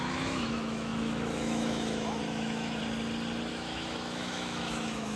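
Pickup truck engine held at high, steady revs during a burnout, its pitch stepping up just under half a second in and then holding, over the hiss of spinning tyres.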